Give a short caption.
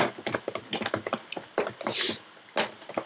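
Trading-card box and wrapper being torn open and handled: a run of sharp, irregular crackles and clicks.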